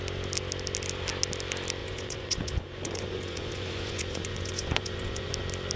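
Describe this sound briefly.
Tormax 150 motorcycle engine running under way.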